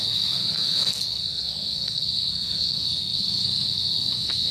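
A steady, high-pitched insect chorus that sounds as one continuous buzzing trill, with a few faint clicks.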